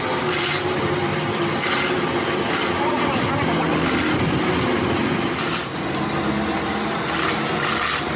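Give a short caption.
Scattered metal clanks and chain rattles from a truck rear axle housing slung in hoist chains as it is swung and lowered onto a steel bed. Voices are heard talking throughout.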